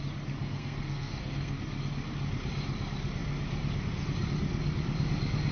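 Diesel-electric locomotive pulling a train of tank wagons as it approaches, its steady low engine hum growing louder.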